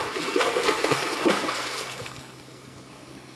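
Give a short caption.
Water splashing as a hooked shark thrashes at the surface.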